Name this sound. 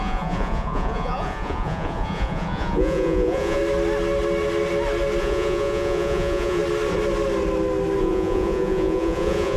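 steam whistle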